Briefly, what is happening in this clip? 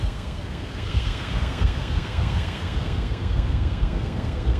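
Rough sea waves breaking against the sea wall.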